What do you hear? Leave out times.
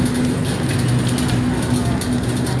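Wire shopping cart rolling over a hard store floor, its basket and wheels rattling and clicking irregularly, over a steady low electrical hum.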